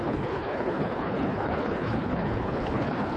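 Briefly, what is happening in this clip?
Fast river current rushing past a canoe hull, with wind buffeting the microphone.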